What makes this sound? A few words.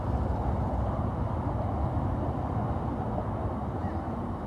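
boat engine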